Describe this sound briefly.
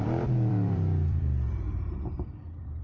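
BMW X5 F15 50i's twin-turbo V8, with custom downpipes and a Supersprint exhaust, revved again and again, its pitch climbing and falling with each blip.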